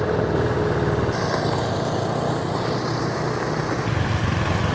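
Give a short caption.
Motorbike engine running steadily while riding along a road.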